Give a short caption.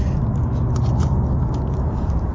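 Fishing line and tackle being handled, giving a few small sharp clicks, over a steady low rumble of wind on the microphone.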